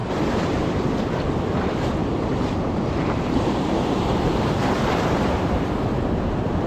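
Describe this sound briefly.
Ocean surf washing in steadily, with wind buffeting the microphone.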